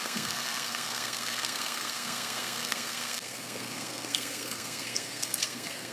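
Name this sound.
frying food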